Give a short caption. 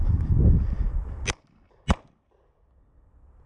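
Semi-automatic pistol firing about a dozen close, sharp shots at an irregular pace, several in quick pairs, as the shooter engages targets.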